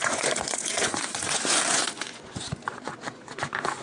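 Plastic shrink wrap being torn and crinkled off a sealed box of trading cards: a dense crackling for about the first two seconds, then scattered rustles and taps as the box is handled.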